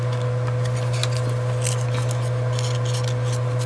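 Steady low hum with a faint higher steady tone, and a few faint soft ticks and rustles of paper being pinched around a wooden stick.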